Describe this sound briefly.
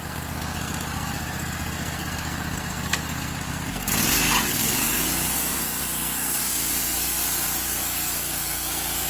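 Wood-Mizer LT15GO sawmill's Kohler engine idling.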